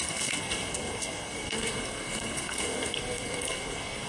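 Small splashes and drips of shallow water with scattered light clicks, from a person wading barefoot through flooded leaf litter. The sharpest click comes about half a second in.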